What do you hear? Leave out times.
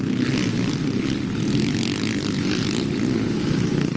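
Several sidecarcross outfits racing on a dirt motocross track, their engines revving up and down continuously.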